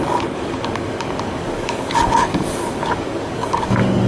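Thread being pulled tight through leather while hand-stitching a holster: soft rasps with a few light clicks.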